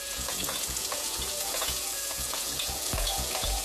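Spoon clicking and scraping on steel as chopped capsicum is tipped from a steel plate into a pressure cooker, over a steady sizzle of onion and ginger-garlic paste frying in the pan. A few dull knocks come near the end.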